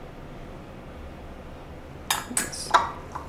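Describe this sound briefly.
Light clinks and taps of kitchenware.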